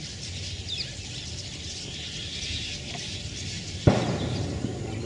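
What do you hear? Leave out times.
A large flock of small birds calling together in a dense, steady chatter, with louder sharp chirps standing out in quick runs of two to five.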